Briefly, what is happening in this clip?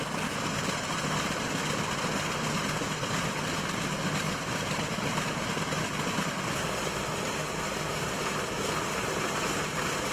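Douglas DC-7's Wright R-3350 radial piston engines running on the ground with propellers turning, a steady, loud drone.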